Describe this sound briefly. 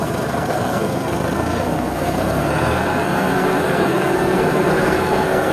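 Truck engine running steadily to power its truck-mounted hydraulic crane as it lifts a bundle of logs.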